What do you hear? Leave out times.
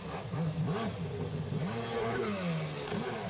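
Stand-up jet ski engine revving hard, its pitch swinging up and down again and again as the craft is thrown through tricks.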